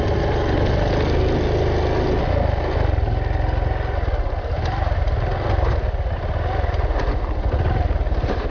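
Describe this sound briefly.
Honda Bros trail motorcycle's single-cylinder engine running as the bike is ridden over dirt.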